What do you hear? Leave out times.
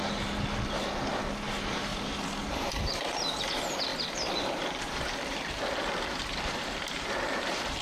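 Wind and road noise while cycling.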